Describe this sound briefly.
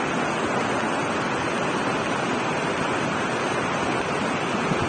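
Monsoon-swollen stream cascading over rocks: a steady, loud rush of white water.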